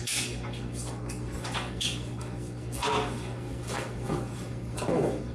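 Three sharp knocks, the loudest about four and a half seconds in, with a few fainter clicks, from objects being handled, over a steady low hum.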